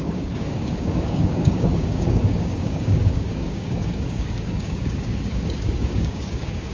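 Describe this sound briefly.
Thunderstorm: steady rain with rolling thunder.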